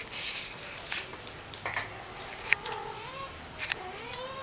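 Persian kittens: scratchy rustling of claws on a sisal-rope scratching post in the first second or so, then a couple of sharp ticks and a few high, rising-and-falling mews in the second half.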